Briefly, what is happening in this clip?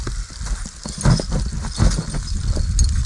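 Irregular sharp knocks and crunches of crampons and ice axes biting into snow and ice as a climber starts up a frozen waterfall, over a low rumble on the microphone.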